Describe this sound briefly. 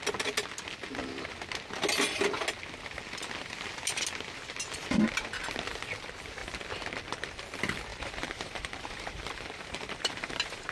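Spoons clinking and tapping now and then against plates and bowls as people eat, a few scattered sharp clinks over a faint steady background hiss.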